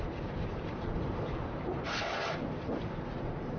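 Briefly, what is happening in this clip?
Cloth rag rubbing over a motorcycle engine's metal side cover.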